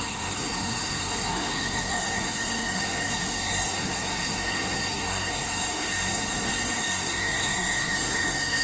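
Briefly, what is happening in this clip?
Electric motor of a home-built height-adjusting lift mechanism running with a steady whine as it raises the platform.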